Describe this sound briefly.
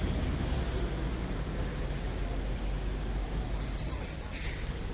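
Town-centre street traffic: vehicles running past.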